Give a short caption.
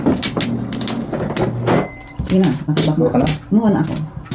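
Mahjong tiles clacking against one another and the table as players draw, discard and arrange them.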